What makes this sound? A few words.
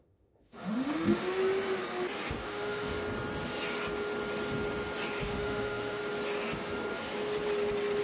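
vacuum cleaner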